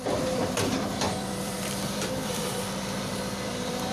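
Caterpillar 313D2 hydraulic excavator's diesel engine running steadily under working load, with a few sharp knocks in the first half as the bucket digs through soil and banana-plant debris.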